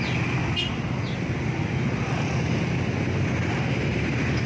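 Yamaha NMAX scooter's single-cylinder engine idling steadily through an aftermarket muffler whose baffle is being tuned for a deeper, smoother tone.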